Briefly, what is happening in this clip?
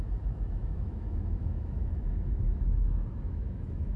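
A car driving, heard from inside the cabin.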